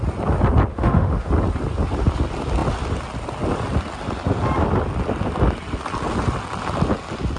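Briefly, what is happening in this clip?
Heavy rain pouring in a city street, with strong wind gusting against the microphone in a low, uneven rumble, over passing traffic.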